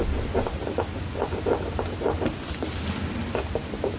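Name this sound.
watch movement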